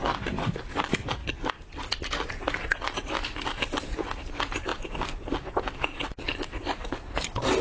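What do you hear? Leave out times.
Close-miked eating sounds: biting and chewing of roasted beef bone marrow, with many quick wet mouth clicks and smacks and short sucking slurps as marrow is drawn from the bone.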